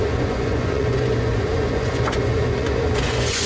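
Steady low background hum, with a faint click about halfway and a brief rustle of the paper instruction sheet being shifted near the end.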